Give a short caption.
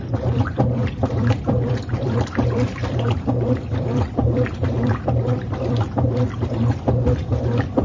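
Consul CWE13AB 13 kg top-load washing machine agitating a waterlogged blanket: a steady motor hum under regular back-and-forth churning and sloshing of water and heavy fabric.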